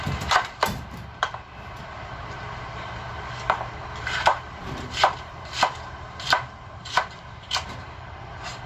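Kitchen knife chopping on a plastic cutting board, cutting green bell pepper. A few uneven cuts come first, then a run of steady strokes about every two-thirds of a second.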